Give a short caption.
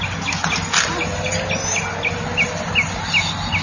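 A bird calling.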